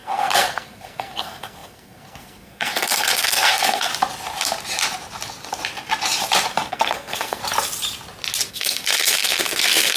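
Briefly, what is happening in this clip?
Blind-box toy packaging being handled and opened by hand.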